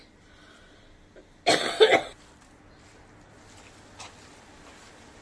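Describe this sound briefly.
A person coughing.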